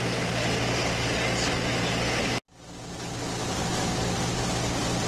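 A boat's engine runs with a steady low hum under the rush of water and wind. It cuts off abruptly about two and a half seconds in and fades back up within a second.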